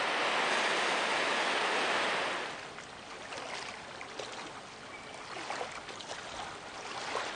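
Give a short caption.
Lake waves breaking and washing up on a sandy beach, a steady rushing surf.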